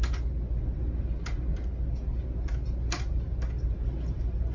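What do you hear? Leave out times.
Typing on a laptop keyboard: irregular key clicks in short runs with pauses, fairly faint, over a low steady hum.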